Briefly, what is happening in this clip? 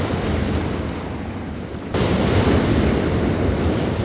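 Ocean surf washing and breaking against a rocky shore, with wind buffeting the microphone.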